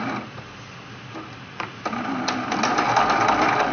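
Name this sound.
sewing machine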